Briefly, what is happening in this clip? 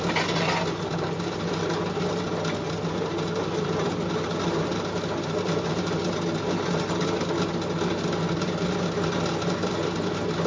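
Small electric animal-feed pellet mill running steadily, pressing mixed pig feed through its die into pellets: a constant machine drone.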